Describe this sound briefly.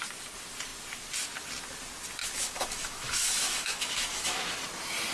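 A sheet of paper being folded and creased by hand on a cutting mat: irregular rustles and crinkles, with short sharp taps as fingers press the folds flat.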